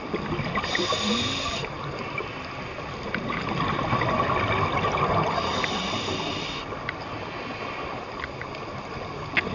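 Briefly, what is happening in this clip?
Scuba diver breathing through a regulator, heard underwater.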